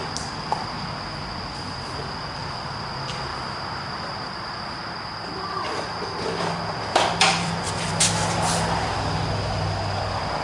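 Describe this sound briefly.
A steady high-pitched insect drone.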